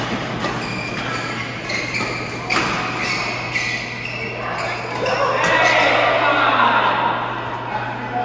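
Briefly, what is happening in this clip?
Badminton rackets striking a shuttlecock in repeated sharp hits through a doubles rally, echoing in a large sports hall, with voices from around the hall and a steady low hum underneath.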